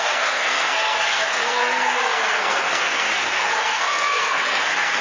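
Audience applauding at the end of a flamenco number, steady and dense, with a few voices calling out over the clapping.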